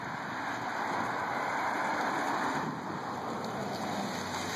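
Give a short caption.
Steady street noise from car traffic on the road, mixed with wind on the microphone.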